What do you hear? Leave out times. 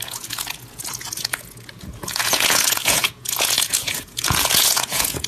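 Bead-filled purple crunchy slime squeezed and pressed by hands.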